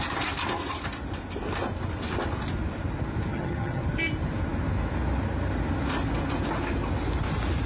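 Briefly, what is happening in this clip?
Large Caterpillar hydraulic mining excavator's diesel engine running steadily under load.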